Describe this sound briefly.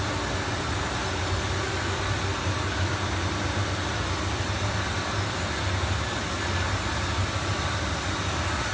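Steady drone of foam-cutting machinery and its conveyor tables running, with a strong low hum and a faint steady whine above it.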